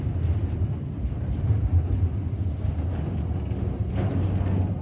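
Container flat wagons of a grain freight train rolling past close by: a steady low rumble with the wheels clacking over the rail joints, louder for a moment about four seconds in.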